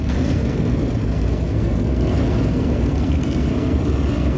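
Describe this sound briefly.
Dirt super late model race cars' V8 engines running loud as the cars file past one after another, the pitch wavering as drivers blip the throttle.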